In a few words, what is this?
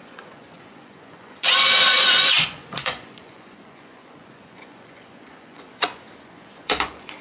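electric screwdriver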